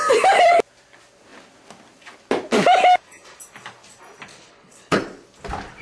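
A young woman's loud, high-pitched shrieks, wordless: one about a second long at the start and a shorter one about two and a half seconds in.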